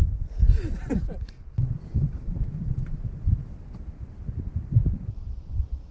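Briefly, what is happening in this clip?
Wind buffeting a camera microphone on an exposed mountaintop: an irregular low rumble.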